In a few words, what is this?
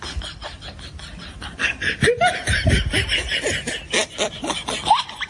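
laughter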